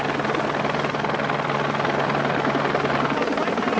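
Helicopter approaching, its rotor chop growing slowly louder, over a low steady hum that stops about three seconds in.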